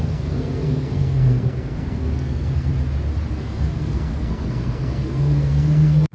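Domestic cat purring right at the microphone: a steady low rumble that cuts off suddenly near the end.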